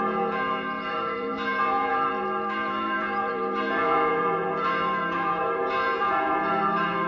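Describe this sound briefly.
Church bells ringing continuously for Easter, announcing the Resurrection.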